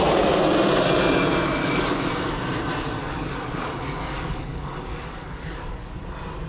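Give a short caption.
Edelweiss Airbus A320 jet engines at take-off thrust as the airliner climbs out and passes: a loud roar with a whining tone that slides down in pitch.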